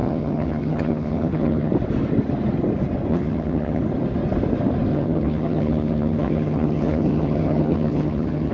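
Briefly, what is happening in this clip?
Steady drone of a bus in motion, engine and tyre noise heard from inside the bus.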